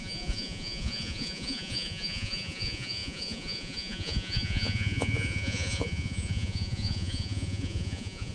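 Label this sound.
outdoor ambience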